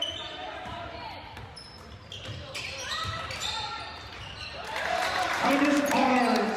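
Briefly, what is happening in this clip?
Gym game sound.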